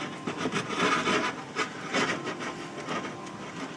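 Mixing spoon scraping and stirring thick brownie batter in a glass bowl: irregular rubbing scrapes, with a few sharper knocks against the bowl.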